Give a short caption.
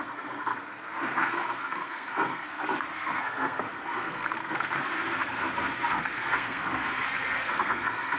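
Water rushing and splashing along the hull of an RS Aero 7 sailing dinghy under sail, a steady wash of noise.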